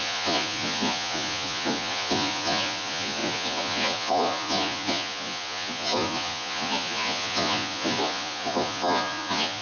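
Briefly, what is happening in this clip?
Chopped spices and chillies sizzling in oil in an aluminium wok as a metal spatula stirs them. The spatula scrapes and clicks repeatedly against the pan.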